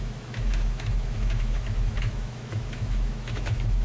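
Typing on a computer keyboard: a string of irregular, quiet key clicks.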